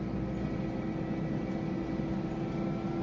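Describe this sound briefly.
Scania N230UD Enviro400 double-decker bus driving, heard from inside on the upper deck: a steady whining drone.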